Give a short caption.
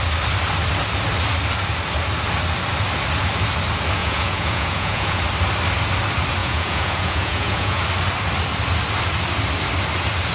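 Freight train of covered hopper wagons rolling past close by, a loud steady noise of wheels running on the rails.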